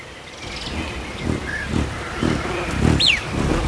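Bird calls in forest ambience: a short faint chirp a little before halfway, then a clear chirp sliding downward about three seconds in, over uneven low background sound.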